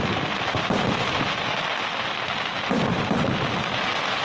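Aerial fireworks bursting, with sharp bangs at the start, about a second in, and twice around three seconds in, over a steady dense crackling from crackle stars.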